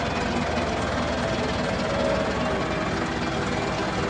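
A stopped minibus's engine idling steadily, with a fast, even pulse low down.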